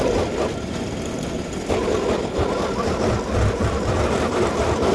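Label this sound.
brushcutter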